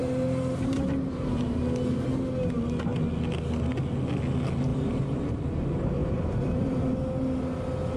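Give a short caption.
Volvo EC220E excavator's diesel engine running steadily under work. It gives a continuous hum with a tone that wavers slightly in pitch as the machine works.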